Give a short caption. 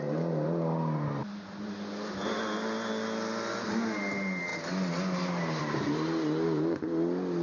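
Mitsubishi Lancer Evo's turbocharged four-cylinder engine at racing revs on a hill-climb course, its pitch repeatedly rising under acceleration and dropping at each gear change and for each bend.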